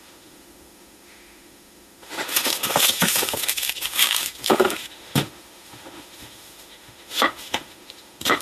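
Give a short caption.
A kitchen knife chopping an onion on a wooden cutting board.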